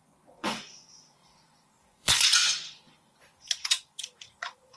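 Reximex Myth .22 PCP air rifle firing one shot, a sharp crack with a short ring-out a little over two seconds in. This follows a brief rush of noise under a second in and is followed by a quick run of small mechanical clicks as the action is cycled to chamber the next pellet from the magazine.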